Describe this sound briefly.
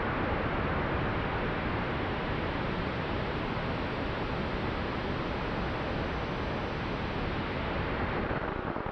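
Loud rush of wind over the onboard camera's microphone on an RC flying wing in flight, with a faint steady whine from its Sunnysky 2212 brushless motor and propeller underneath.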